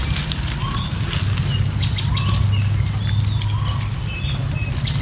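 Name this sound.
bird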